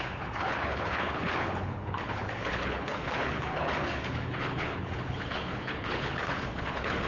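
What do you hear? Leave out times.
Stacks of paper ballots rustling and shuffling as they are sorted by hand on a cloth-covered table, in a run of irregular papery swishes.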